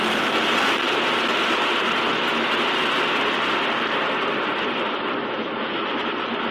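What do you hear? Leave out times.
Twin-turbo V6 of a 1993 Mitsubishi 3000GT VR-4, heard from inside the cabin while driving under acceleration.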